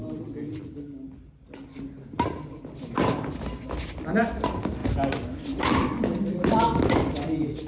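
Badminton racquets striking a shuttlecock in a rally: several sharp, crisp hits in the second half, about a second apart, with players' voices in between.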